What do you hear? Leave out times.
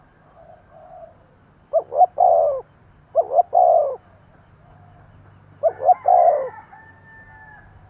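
Caged decoy spotted dove cooing over and over.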